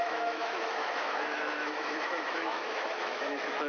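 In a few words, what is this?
steam whistle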